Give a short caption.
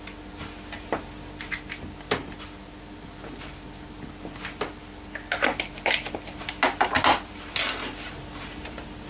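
Scattered light clicks and taps of rubber-stamping supplies being handled: a plastic ink pad case and the acrylic door of a stamp-positioning tool.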